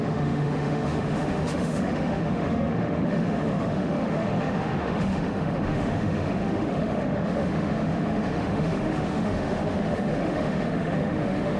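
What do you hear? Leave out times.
Cabin noise of a ZiU-682G-016.05 trolleybus under way: a steady, loud rumble of road and body noise with a faint electric motor whine that slowly rises and falls in pitch, and an occasional knock.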